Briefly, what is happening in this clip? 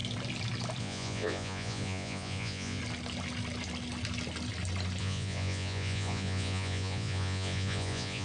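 Water trickling steadily into a koi pond, with a low hum that comes and goes and a few sharp clicks.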